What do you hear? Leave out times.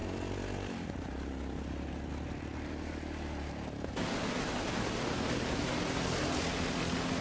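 Yamaha XT660R single-cylinder engine pulling the motorcycle up an icy bobsled track on ice-studded tyres, its pitch rising and falling with the throttle.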